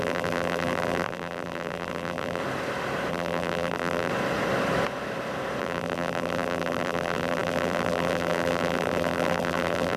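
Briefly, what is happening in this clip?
Bucket truck engine running steadily with the PTO engaged, with a steady whine over it, while the aerial boom is operated. The level drops suddenly a few times and creeps back up.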